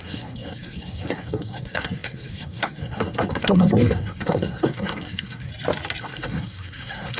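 Water lapping and splashing against a small outrigger fishing boat, with scattered short clicks and knocks and a louder splash about three and a half seconds in.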